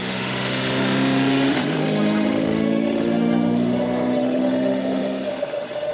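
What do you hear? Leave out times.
BMW R1250GS boxer-twin engine heard from the rider's seat, pulling up through the revs.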